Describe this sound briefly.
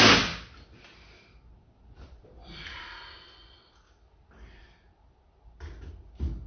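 Power drill run in about four short bursts, its whine rising and falling each time, with knocks and clicks between.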